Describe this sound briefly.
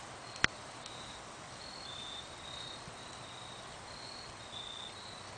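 Crickets chirping in a steady run of short, high chirps.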